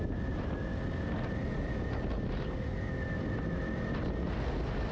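Motorcycle on the move: engine and road noise under wind buffeting on the microphone. A steady high-pitched whine runs along with it and stops about four seconds in.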